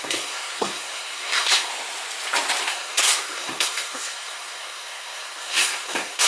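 A long wooden board being handled: a scattering of short, sharp knocks and clacks at irregular intervals as it is carried, tilted and bumped, the loudest about one and a half seconds in, mid-way and near the end.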